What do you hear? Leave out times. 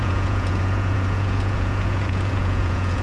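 1998 Bombardier BR-160 snowcat running steadily while plowing snow with its front blade, a steady low engine hum.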